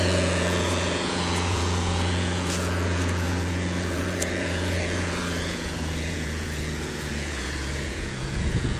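Truck-mounted forklift's engine running with a steady low drone that slowly fades as the forklift drives away.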